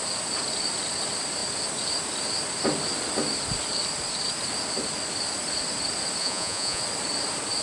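Steady high-pitched insect chorus: one shrill chirring voice that pulses slightly, with a higher, even hum above it. A few faint taps and a soft thump come around the middle.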